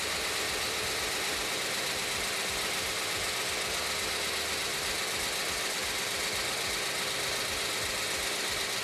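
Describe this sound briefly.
Freshly rebuilt Mopar 383 big-block V8 idling steadily on an engine stand through open headers.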